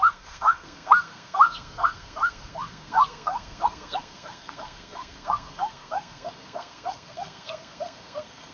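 A captured duck crying over and over, short rising squeals about three a second, which grow fainter and lower toward the end as it is carried away.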